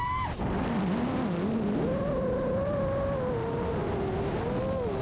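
FPV freestyle quadcopter's brushless motors and propellers whining over a rush of air, the pitch climbing with throttle to about half a second in, dropping sharply, then wavering up and down as the throttle changes.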